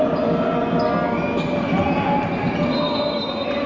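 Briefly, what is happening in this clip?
A basketball being dribbled on an indoor court during a game, with the voices of the crowd filling the arena.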